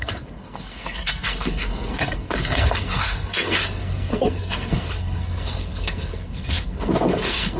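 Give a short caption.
Knocks and clatter from handling an electric scooter's tyred hub motor wheel and setting it down on a concrete floor.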